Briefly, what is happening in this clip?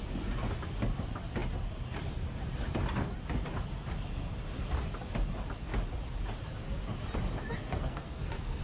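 Narrow-gauge passenger carriages rolling slowly past, their wheels clicking and knocking irregularly over rail joints, over the low rumble of a diesel locomotive.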